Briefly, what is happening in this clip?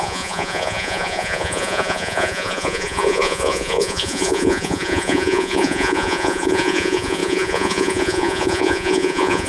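Bathroom tap running into a sink, with water splashing as hands rinse a face mask off.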